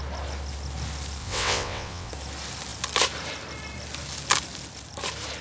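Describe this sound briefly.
Lumps of dry, dusty dirt crushed and crumbled by hand, giving a string of sharp gritty crunches over a steady sifting hiss as the loose grit pours back into the pile.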